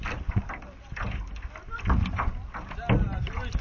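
Water splashing and sloshing against a clear kayak hull right by the microphone as the kayak is paddled, in repeated short splashes, over a steady wind rumble on the microphone.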